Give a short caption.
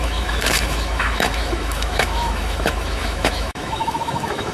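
Feathers being ripped from a dead bird by hand.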